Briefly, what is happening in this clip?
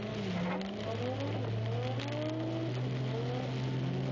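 Nissan Skyline R32 engine revving hard while drifting, its pitch climbing and falling again and again over a steady low engine drone.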